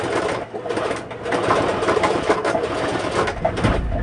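Singer electric sewing machine running, its needle stitching fabric in a rapid, steady run with a brief slowdown a little under a second in.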